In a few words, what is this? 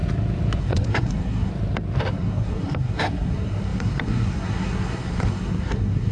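knife chopping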